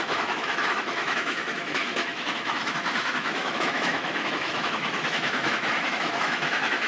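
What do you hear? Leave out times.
Steam train running, heard from an open carriage window: the Hunslet 0-6-0 saddle tank locomotive's exhaust and the carriage wheels clicking over the rail joints.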